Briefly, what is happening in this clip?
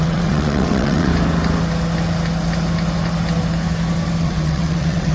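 Off-road 4x4 vehicle's engine running at a steady speed.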